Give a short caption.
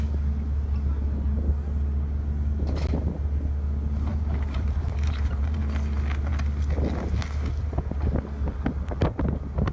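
Steady low hum of an idling engine.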